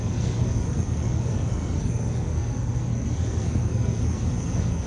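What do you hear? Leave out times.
Steady low rumble of wind and sea rushing along the hull of a cargo ship under way, with a thin high whine running through it.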